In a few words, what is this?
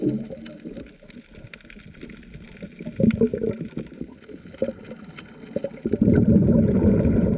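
exhaled bubbles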